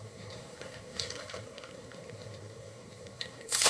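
A person sipping a drink from a clear plastic cup: faint sips and swallows over a low steady hum, with a louder noisy burst near the end.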